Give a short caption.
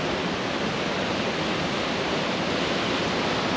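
Ocean surf washing onto the beach.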